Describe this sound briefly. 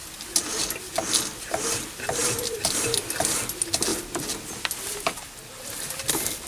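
Quarter-inch BSP tap turned by hand into a drilled hole in an acetal block, cutting the thread with faint short squeaks and scattered clicks.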